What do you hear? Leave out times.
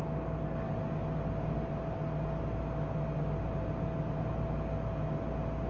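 Keisei 3500 series electric train: a steady hum with a constant high whine over a low rumble.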